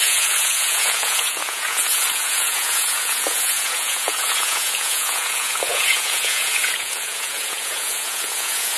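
Pieces of turmeric-rubbed river fish sizzling as they fry in hot mustard oil in a kadai, a steady dense hiss with a few faint clicks.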